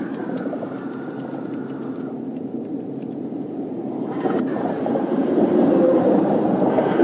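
Highway traffic noise: a steady rumble of passing vehicles, swelling as a vehicle goes by in the next lane about four and a half to six and a half seconds in.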